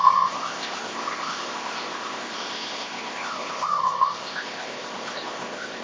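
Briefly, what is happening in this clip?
A bird calling off-picture.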